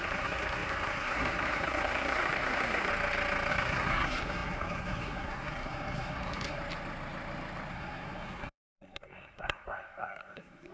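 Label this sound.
vehicle engine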